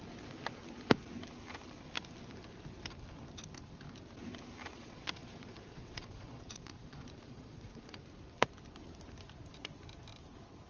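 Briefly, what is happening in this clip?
Footsteps on a dry trail.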